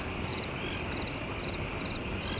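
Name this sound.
cricket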